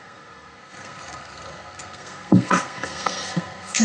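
Scissors trimming construction paper: faint paper rustling, then two sharp snips close together about two and a half seconds in, with a few small clicks after.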